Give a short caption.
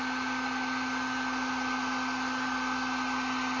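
Electric heat gun running continuously on high, its fan giving a steady rush of air with a constant low hum and a thin high whine.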